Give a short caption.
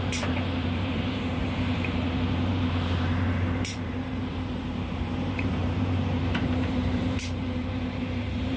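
Volvo EC210B LC excavator's six-cylinder diesel engine and hydraulics working steadily under load while the bucket digs, a loud constant drone with a deep hum.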